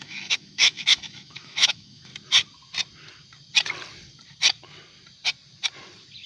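Rubber-tapping knife scraping bark off a fallen rubber tree's trunk while cutting a tapping groove: about a dozen short, sharp scrapes, irregularly spaced, stopping about five and a half seconds in.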